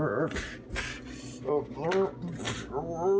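A young person's voice crying out in alarm three times, with short breathy hissing sounds between the cries.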